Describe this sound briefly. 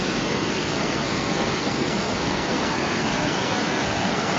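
Creek whitewater rushing steadily through a narrow channel between smooth boulders, a constant even rush of water.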